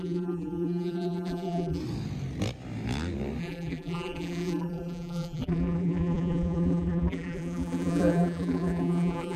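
Dirt bike engines revving, their pitch rising and falling again and again, with a brief break a little over halfway through.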